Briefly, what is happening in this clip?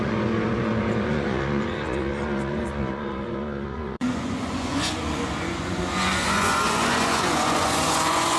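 Pairs of street cars roll racing side by side down a drag strip, their engines loud at full throttle as they pull hard and sweep past. The pitch climbs and drops with each gear change. Three separate runs are heard, each ending abruptly.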